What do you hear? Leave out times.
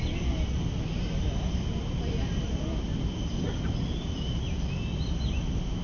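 Tropical garden ambience.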